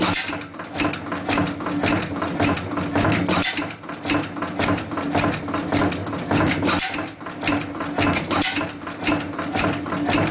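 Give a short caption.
Invincible hot bulb stationary oil engine, thought to be built by H. Widdop, running steadily.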